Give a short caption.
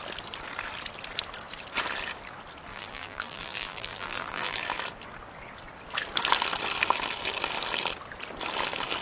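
Spring water pouring in a thin stream from a wooden log spout and splashing onto the ground below.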